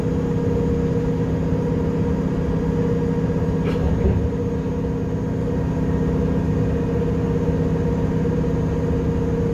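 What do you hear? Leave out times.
Steady drone of a bus's engine and road noise heard from inside the cabin while cruising at highway speed.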